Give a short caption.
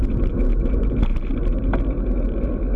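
Steady wind rumble on the microphone and tyre noise from a bicycle descending a paved road at speed.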